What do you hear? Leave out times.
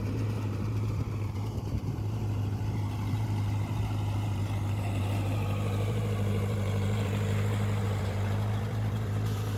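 Kubota 1501 tractor with a swapped-in engine running steadily as it works a flooded rice paddy, a steady low diesel drone that grows a little louder as the tractor comes closer.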